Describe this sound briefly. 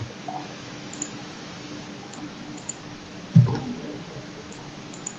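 Four computer mouse clicks.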